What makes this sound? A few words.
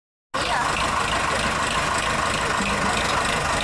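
tow tractor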